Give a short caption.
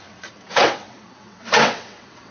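Bamboo being split lengthwise.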